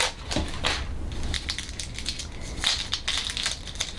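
Paper wrapping crinkling and crackling as it is peeled off a small shampoo-conditioner bar, in quick, irregular crackles and rustles.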